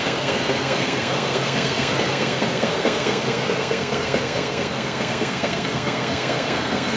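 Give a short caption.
Machinery of an extruded fried-chips production line running: a loud, steady mechanical noise with a faint high whine.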